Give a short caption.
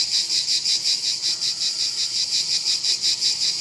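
Steady chorus of singing insects.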